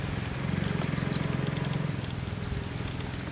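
Low steady hum of a distant motor, with a quick run of four or five high bird chirps about a second in.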